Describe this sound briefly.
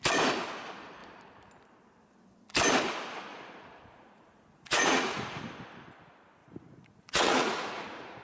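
Small metallic clicks and rattles as .38 Special cartridges are loaded into the cylinder of a Dan Wesson 715 .357 Magnum revolver.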